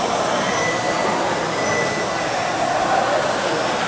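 Several 1/12 scale electric on-road RC cars with 17.5-turn brushless motors run in 'blinky' (no-timing) mode, lapping a carpet track: a steady whir of motors and tyres, with faint high whines coming and going as the cars pass and accelerate.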